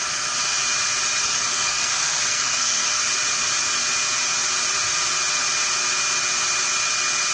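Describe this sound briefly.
Conair Infiniti Pro hair dryer running steadily on its low setting, a loud even rush of air with a steady high motor whine, blowing on a small ball bearing to dry acetone out of it.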